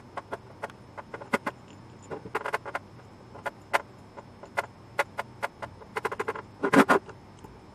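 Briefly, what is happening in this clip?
Irregular sharp clicks and taps of a small black metal RF module case and its screws being handled and worked by hand on a wooden bench.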